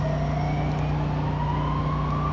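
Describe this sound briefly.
Steady urban background noise with a low hum.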